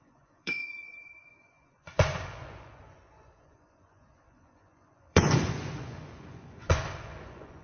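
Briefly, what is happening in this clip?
Aerial fireworks bursting.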